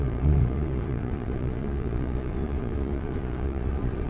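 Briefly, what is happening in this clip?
Running noise of a Toei Oedo Line 12-600 series linear-motor subway car, heard from inside the cabin as the train slows into a station. A steady rumble of wheels on rail.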